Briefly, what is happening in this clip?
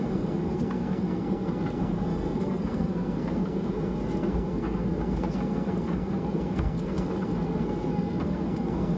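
Steady cabin drone inside a Boeing 737-800 taxiing on the ground: the CFM56-7B engines at low taxi thrust with airflow and rumble through the cabin.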